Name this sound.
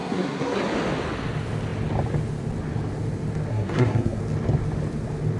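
boat engine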